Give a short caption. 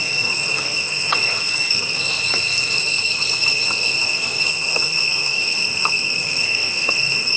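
A steady, high-pitched drone of insects.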